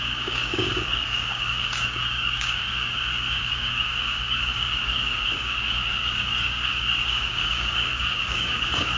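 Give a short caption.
A steady, continuous chorus of frogs calling, a dense high-pitched trilling drone that does not let up.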